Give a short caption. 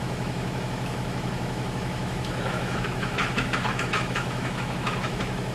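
Steady low hum of a running appliance.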